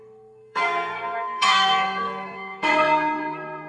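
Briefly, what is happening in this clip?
A concerto of eight swinging church bells, Fratelli Barigozzi bells tuned in B♭, rung one stroke at a time. It gives about fourteen single strikes of different pitches at uneven spacing, each ringing and fading.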